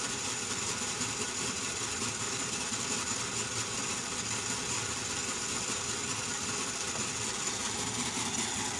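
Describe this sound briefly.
Merkur metal construction-kit model of a single diesel-engine cylinder running, its crank, pushrods, rocker arms and bolted steel strips giving a steady, even metallic clatter.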